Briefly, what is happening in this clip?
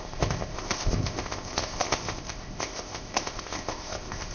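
Plastic snack packet crinkling and crackling as a rose-ringed parakeet bites and tugs at it with its beak: a dense, irregular run of crackles.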